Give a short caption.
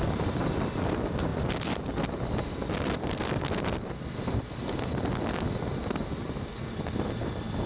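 Wind buffeting the microphone of a camera on a moving motorcycle, over the bike's engine and road noise.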